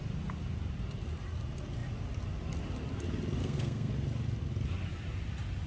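Steady low rumble of street traffic, swelling a little around the middle, with a few light clicks of the metal cleaver and tongs on the griddle.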